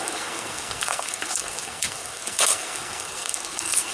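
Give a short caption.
Hot sodium silicate mix sizzling and crackling in a steel saucepan as silica gel beads dissolve in it, stirred with a wooden spoon.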